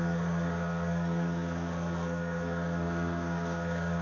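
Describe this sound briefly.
A small boat's engine runs at a steady, unchanging speed, a constant hum over a haze of water and wind noise.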